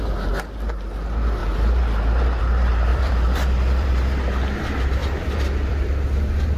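Heavy diesel tanker truck running past close by on a rough dirt road, a steady low engine rumble with tyre noise, building about a second in. A few sharp clicks are heard over it.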